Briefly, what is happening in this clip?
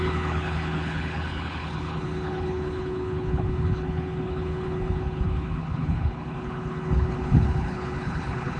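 A Ford F550's 6.4 Power Stroke V8 diesel running at a steady idle, a constant hum.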